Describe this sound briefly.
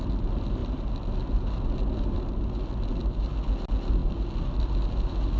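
Car driving on a highway: steady road and wind noise with a heavy low rumble.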